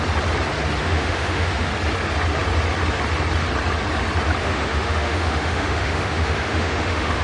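Loaded grain hopper wagons of a long freight train rolling steadily across a high viaduct, a constant low rumble, over the even rush of a nearby waterfall.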